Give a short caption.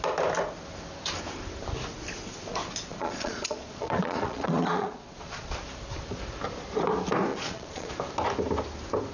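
Irregular wooden knocks and light metal clatter from tools and plywood being handled, with no power tool running.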